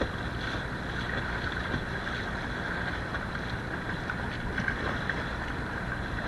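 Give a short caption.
River water rushing and splashing around a kayak's bow as it is paddled down a fast, rippling stretch of river, with small splashes from the paddle.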